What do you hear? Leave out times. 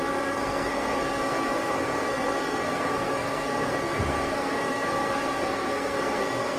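Mazak CNC lathe running a tapping cycle with its live milling spindle and a floating tap holder.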